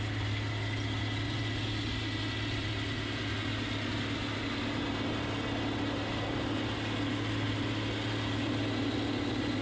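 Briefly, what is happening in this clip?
Large diesel tractor engine running steadily, a constant low hum.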